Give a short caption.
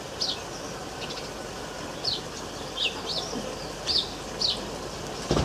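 Small garden songbirds giving repeated short, high chirps, with brief flurries of wingbeats as birds fly in and out at a seed feeder.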